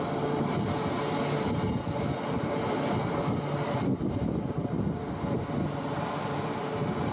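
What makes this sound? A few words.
freight train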